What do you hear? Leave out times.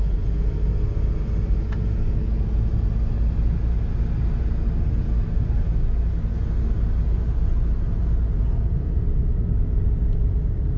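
Steady low rumble of a moving car's road and engine noise, heard from inside the cabin.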